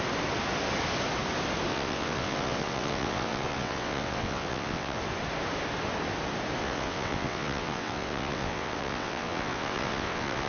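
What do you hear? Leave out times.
Heavy ocean surf breaking on rocks and churning white water, a steady, even roar with no single crash standing out.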